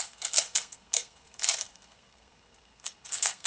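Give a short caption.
Plastic Rubik's cube being turned fast in a speed-solve: bursts of quick clacking clicks as the layers snap round, broken by short pauses.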